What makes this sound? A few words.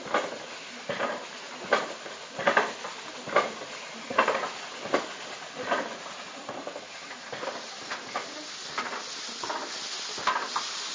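trip hammer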